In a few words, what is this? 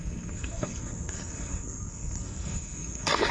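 fish splash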